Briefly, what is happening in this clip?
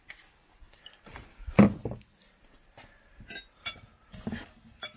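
Tableware being handled: a series of separate clinks and knocks, each with a short ring.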